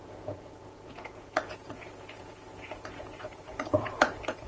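Wire whisk stirring a thick powdered-sugar and milk glaze in a stainless steel bowl, the tines clicking irregularly against the metal, a little louder about four seconds in.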